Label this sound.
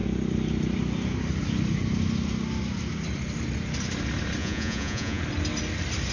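motorcycle traffic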